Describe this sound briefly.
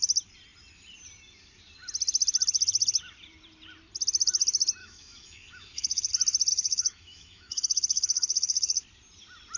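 Chipping sparrow: a few single high chip notes.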